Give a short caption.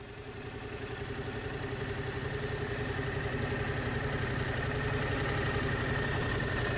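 Yamaha Tracer 700's parallel-twin engine idling steadily in neutral.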